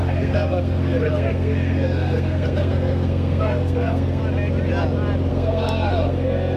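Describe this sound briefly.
Single-engine jump plane's piston engine and propeller droning steadily inside the cabin during the climb to altitude, with a voice over it.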